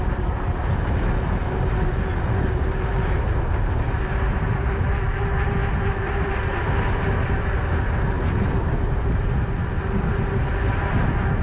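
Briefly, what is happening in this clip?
Electric bike riding along with its motor whining in a steady tone that rises slowly in pitch, over heavy wind rush on the action camera's microphone and tyre noise on asphalt.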